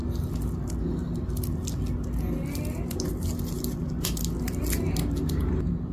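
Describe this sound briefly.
Clear plastic protective film crinkling and crackling as it is picked off a stainless steel watch bracelet, with small clicks from the metal links.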